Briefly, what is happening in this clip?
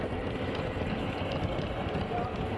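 O scale model trains running on three-rail track: a steady rolling rumble of wheels and motors.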